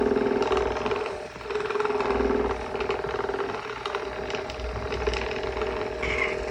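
Handheld percussive massage gun running with a steady, faint buzz as it works on a cat's back, the buzz dipping briefly about one and a half seconds in.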